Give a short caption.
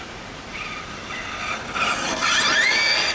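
Brushless electric motor of a Traxxas E-Revo RC monster truck, running a Mamba Monster conversion, whining as the truck accelerates in two bursts.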